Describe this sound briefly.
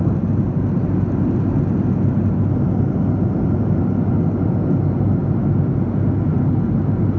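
Steady cabin noise of an airliner in flight, heard inside the cabin by the window: an even, deep wash of engine and airflow noise that does not change.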